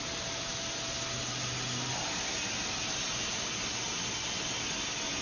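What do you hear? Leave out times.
Vertical band sawmill running while it cuts a log: a steady high hiss with a faint low hum underneath that comes and goes.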